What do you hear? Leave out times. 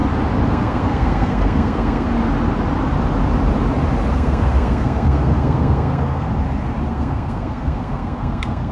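Steady outdoor background rumble with hiss.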